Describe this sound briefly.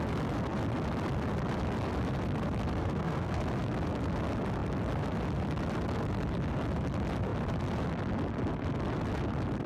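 Wind rushing over the microphone on a moving motorcycle, with the bike's engine running steadily underneath.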